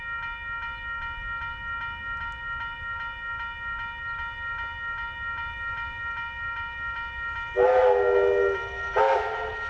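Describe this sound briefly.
Steam train under way behind NZR Ab-class locomotive Ab608, running with an even rhythmic beat.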